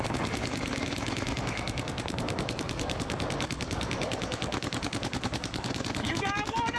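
Paintball markers firing in rapid, continuous strings, more than ten shots a second. Near the end a voice shouts over the firing.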